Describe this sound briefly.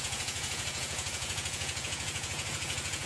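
Band sawmill running steadily, a constant low drone with the blade cutting lengthwise through a log.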